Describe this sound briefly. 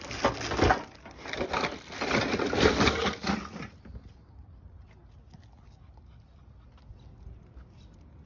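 Plastic trash bag crinkling and rustling as litter is pushed down into a public trash can.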